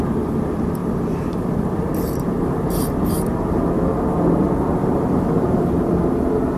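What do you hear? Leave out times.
Steady low rumble of traffic on the toll road.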